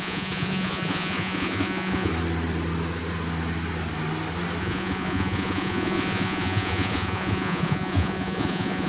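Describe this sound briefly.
Shark NZ850UKT corded upright vacuum cleaner running in carpet low-pile mode, its motor humming steadily under a rushing hiss of suction that swells and fades several times as it is worked across the floor.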